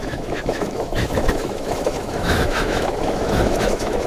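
Motorcycle ridden slowly down a slippery, muddy off-road trail in first gear with the clutch let out, the engine holding it back on the descent. The noise is rough and busy, with many small knocks.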